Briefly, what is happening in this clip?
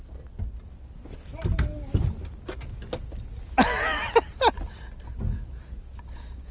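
Knocks and handling sounds of fishing gear on a boat deck over a steady low rumble of wind on the microphone.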